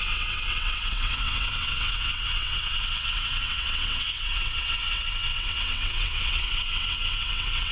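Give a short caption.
HO scale model train running past on the layout track with a steady high whine and low hum.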